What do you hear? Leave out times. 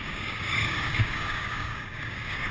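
Skis sliding and carving over packed spring snow, a hiss that rises and falls through the turns, with wind buffeting the microphone as a low rumble.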